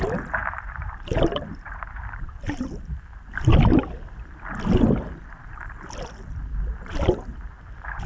Kaunas, Lithuania, microphones in the beach sand
stereo hydrophone buried in the beach's sand and mono hydrophone in lagoon's water
Kauno miesto savivaldybė, Kauno apskritis, Lietuva, 19 August 2021, 14:10